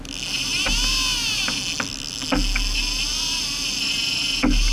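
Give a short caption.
Sea water sloshing and slapping against a fishing kayak's hull, heard close from the kayak itself.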